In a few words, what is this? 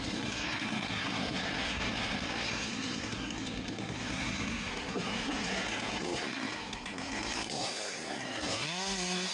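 chainsaw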